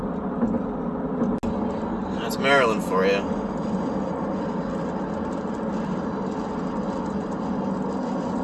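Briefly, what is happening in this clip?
Steady road and engine noise of a car driving at highway speed, heard from inside the cabin.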